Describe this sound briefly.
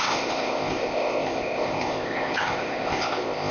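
Forge-shop machinery running with a steady hum and hiss while hot steel is pressed in a die, broken by a few sharp metallic knocks.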